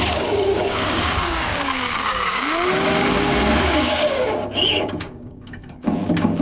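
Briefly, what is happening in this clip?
A motor running hard over a rough grinding noise.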